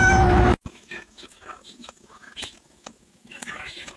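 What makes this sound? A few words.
cat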